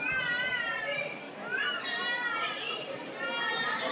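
High-pitched children's voices calling out several times, each call bending up and down in pitch, over a background babble of voices.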